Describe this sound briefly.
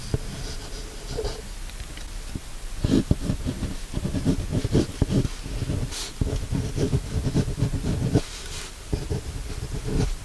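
Drawing sounds: a pen-like tool scratching and tapping on a drawing surface.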